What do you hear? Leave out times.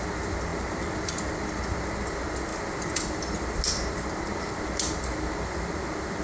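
Wood fire burning low in a fireplace: faint, scattered crackles and pops from the embers.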